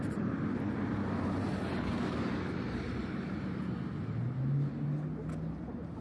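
Street traffic: a car passes close by, its noise swelling to a peak about two seconds in and then fading, over a low engine hum.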